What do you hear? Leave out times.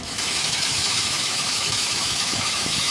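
Soft rubbing of hands shaping a ball of oiled mashed potato.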